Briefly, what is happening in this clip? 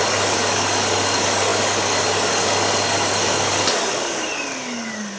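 Numatic Hetty bagged cylinder vacuum cleaner running at full power, with a steady high whine over a low hum.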